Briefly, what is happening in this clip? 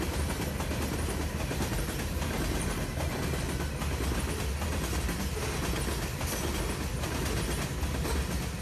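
Canadian Pacific SD70ACU diesel locomotive approaching.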